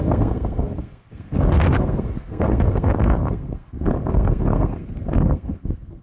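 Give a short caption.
Wind buffeting the microphone in loud, uneven gusts.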